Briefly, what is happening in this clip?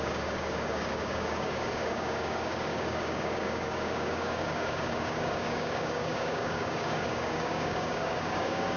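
Vehicle engine running, heard from inside the cab along with road and body noise.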